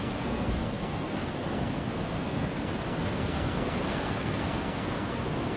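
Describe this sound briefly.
Whitewater of a steep creek rushing steadily over rapids.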